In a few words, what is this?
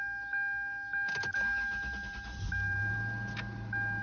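car engine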